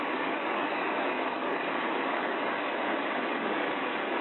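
Steady cockpit noise of a single-engine Shark light aircraft in flight: the engine running at climb power mixed with airflow, with no change in pitch or level.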